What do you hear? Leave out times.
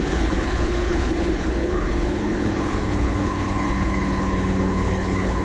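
Ural military truck driving at speed on a sandy track.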